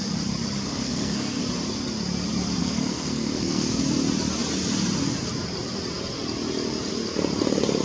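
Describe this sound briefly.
Steady low rumble of passing road traffic.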